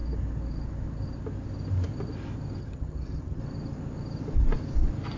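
A cricket chirping steadily, short high chirps about twice a second, over a faint low rumble. A few dull bumps near the end.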